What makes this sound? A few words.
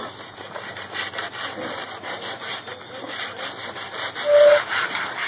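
scraping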